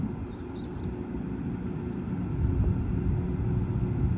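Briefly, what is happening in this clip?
Diesel freight locomotive approaching, its low engine rumble and hum building steadily.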